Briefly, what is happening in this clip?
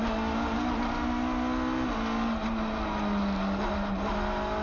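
Citroën Saxo F2000/13 rally car's four-cylinder engine driven hard at full race pace, heard from inside the cabin. The engine note climbs steeply through each gear and drops sharply at every upshift, easing off and coming back on for corners a few times.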